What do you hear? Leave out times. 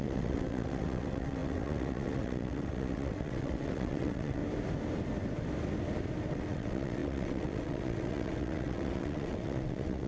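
Honda CBR Fireblade inline-four with an Akrapovic exhaust running at steady motorway speed, buried under heavy wind rush on the bike-mounted camera.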